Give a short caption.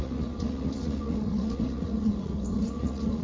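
Hoverboard hub motor spun by an exercise-bike flywheel pressed against its tyre: a steady whine over a low rumble that wavers in pitch with each pedal stroke.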